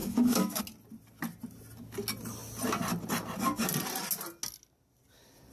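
Irregular clinks, knocks and rubbing of metal parts being handled inside an opened solar inverter case, with a faint low hum in the middle; the sound drops out briefly near the end.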